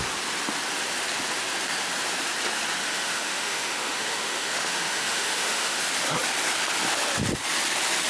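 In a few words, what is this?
waterfall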